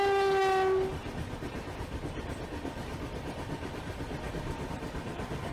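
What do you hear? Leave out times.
Passenger train coach running at speed, heard from an open door: a steady rumble and clatter of wheels on the rails.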